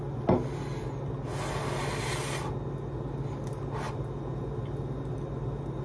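A single sharp tap about half a second in, then about a second of scraping, over a low steady hum.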